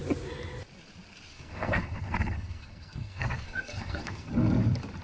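Paddles and bodies knocking against plastic kayaks, with water sloshing as a monkey scrambles onto a kayaker; scattered knocks and thuds, with a sharp knock a little before the end.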